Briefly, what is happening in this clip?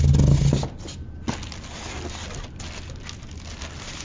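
Paper and plastic wrapping rustling and crinkling in irregular bursts as turntable parts are unwrapped and lifted from their box.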